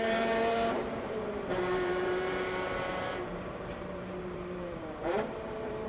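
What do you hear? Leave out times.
Honda Civic Type R FD2's 2.0-litre four-cylinder VTEC engine and exhaust under way in a road tunnel.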